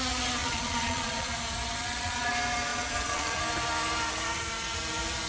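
A drone's 1806 1800kv brushless motors and propellers buzzing in flight: several whining tones that drift slowly up and down as the motors change speed, over a steady low rumble.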